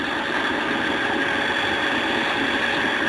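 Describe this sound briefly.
Small DC motor driving a belt-and-pulley homemade generator, running with a steady mechanical whine.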